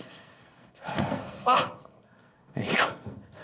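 A man gives a breathy sigh of relief ending in a short 'ah' about one and a half seconds in, followed a second later by another short breathy exhale.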